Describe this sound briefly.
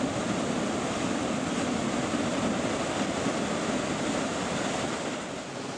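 Waterfall.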